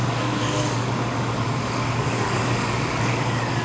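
A car driving in city traffic: steady engine and road noise with a constant low hum.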